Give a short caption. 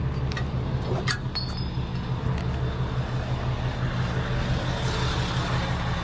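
Rollback tow truck's engine idling steadily.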